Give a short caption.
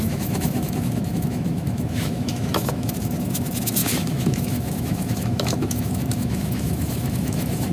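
Paintbrush loaded with wet liquid tempera paint stroking back and forth across paper: a faint, continuous scratching swish, with a few light clicks, over a steady room hum.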